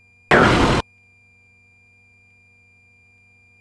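A single abrupt half-second burst of radio static about half a second in, over a faint steady high-pitched tone on the aircraft's radio/intercom audio.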